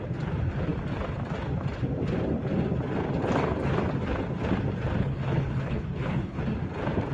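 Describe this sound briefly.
RVZ-6M2 tram running at low speed along the rails, a steady rumble of motors and wheels with a few sharp clicks, heard from inside the car.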